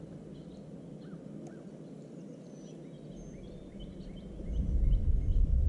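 Birds chirping and calling over and over in quick short notes. From about four and a half seconds in, wind buffets the microphone with a loud low rumble.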